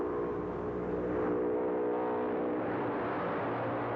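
Racing motorcycle engines running at speed, a steady drone with a louder rush of engine noise in the middle.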